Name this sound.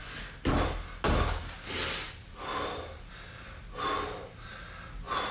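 breathing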